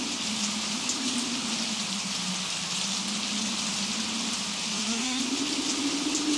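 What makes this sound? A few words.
hiss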